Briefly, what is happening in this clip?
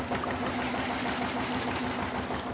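Engine running at a steady pace with an even, rapid knocking beat.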